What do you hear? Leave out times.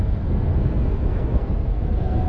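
Road rumble and wind buffeting on a microphone mounted outside a moving pickup truck, steady and low-heavy.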